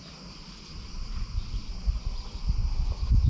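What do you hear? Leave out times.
A steady high chirring of insects throughout.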